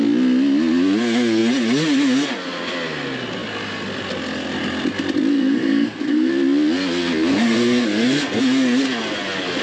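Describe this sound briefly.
GasGas EC300 two-stroke dirt bike engine being ridden hard, revving up and down again and again as the throttle is worked through the whoops.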